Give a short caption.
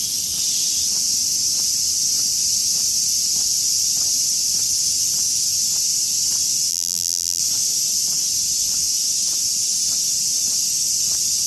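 Cicadas droning steadily in the park trees, a continuous high buzz, with faint regular footsteps on the paved path beneath it.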